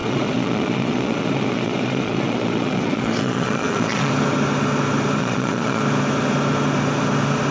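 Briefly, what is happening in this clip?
Tow truck engine idling steadily, a low even drone.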